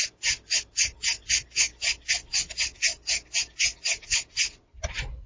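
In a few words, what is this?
ratchet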